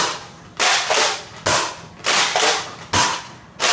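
Nerf Recon Mk II spring blaster firing foam darts in steady succession: a sharp clack for each shot, three about a second and a half apart, with the two strokes of the slide being primed back and forward clacking in between.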